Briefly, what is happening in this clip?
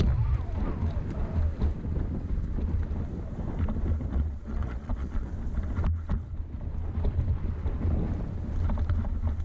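Wind buffeting the microphone of a handlebar-mounted camera as a mountain bike descends a rough dirt track, with a deep continuous rumble and the bike rattling over the bumps. Irregular small knocks come from the bumpy ground.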